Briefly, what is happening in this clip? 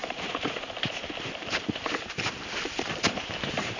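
Footsteps of several people walking through snow, a steady, irregular run of boot crunches close to the microphone.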